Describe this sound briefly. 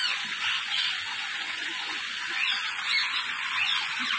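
Steady running, splashing water, with parrots giving several short, sharp calls over it.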